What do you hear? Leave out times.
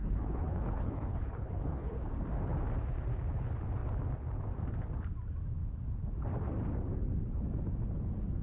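Rushing airflow buffeting a speed-flying pilot's camera microphone in flight, a loud, heavy rumble that swells and eases in gusts.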